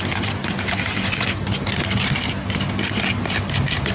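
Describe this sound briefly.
Metal teaspoon stirring wet lime paint with red ferrite pigment in a thin aluminium foil dish, with irregular light scraping and clicking of the spoon against the dish.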